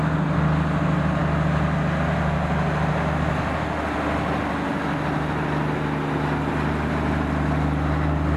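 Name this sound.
truck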